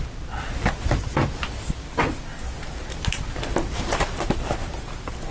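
Trading card packaging handled by hand: plastic wrapper crinkling with irregular light clicks and rustles.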